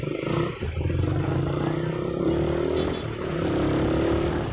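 Motor vehicle engine running steadily, a continuous low drone.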